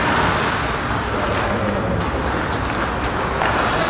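Ice hockey play in an arena: steady rink noise with skate blades scraping across the ice, one sharper scrape near the end.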